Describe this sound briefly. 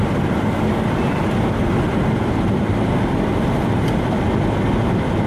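Steady road and wind noise heard inside a vehicle driving on a snow-covered highway.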